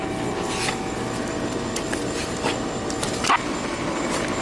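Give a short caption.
Above-ground pool's filter pump running with a steady hum, pushing water out through holes bitten in its hose.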